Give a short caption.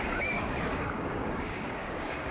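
Small waves breaking and washing up on a sandy beach.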